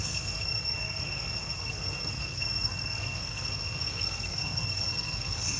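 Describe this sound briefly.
Steady, high-pitched insect drone from a forest insect chorus, holding one pitch without a break, over a low background rumble.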